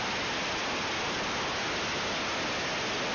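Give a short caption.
F/A-18 jet engines running on a carrier flight deck.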